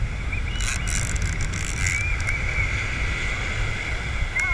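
A large conventional fishing reel cranked steadily against a hooked shark, heard through wind buffeting the microphone and the rumble of surf. A few short high chirps come through, the clearest about halfway and near the end.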